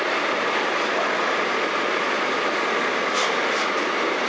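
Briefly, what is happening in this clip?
Freight train of container wagons rolling past at speed: a steady rumble of steel wheels on the rails.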